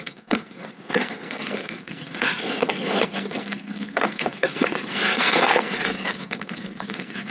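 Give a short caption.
Meat cleaver chopping raw turkey pieces on a wooden log: irregular knocks as the blade cuts through the meat into the wood.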